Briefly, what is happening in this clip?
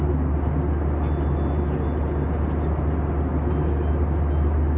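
Steady cabin noise of a Boeing 737 in cruise.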